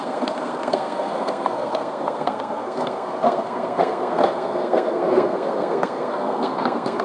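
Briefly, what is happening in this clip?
LGB G-scale model train running past: its motor and gears whirring steadily.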